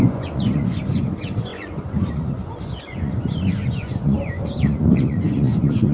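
Small birds chirping repeatedly, with short calls that slide downward, a few each second, over a steady low rumble.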